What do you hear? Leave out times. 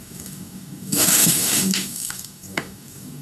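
Handling noise from fingers and a plastic toy horse figurine held close to the phone's microphone: light taps and rustles.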